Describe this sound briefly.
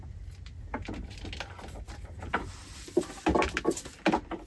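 Scattered clicks and knocks.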